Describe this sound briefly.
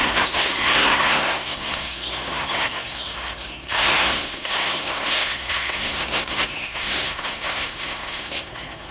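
Pebbles crunching and clattering in many quick rattles as hands dig into a gravel bed, with birds chirping in the background.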